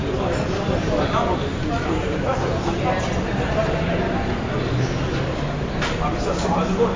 cosmopolitan atmosphere, street cafes and tasteful restaurants
Captation ZOOM H6
Gipuzkoa, Euskadi, España